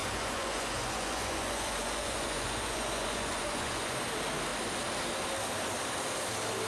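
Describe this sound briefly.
Steady hiss of a TIG (gas tungsten arc) welding arc burning on a pipe joint, with a faint wavering whine underneath.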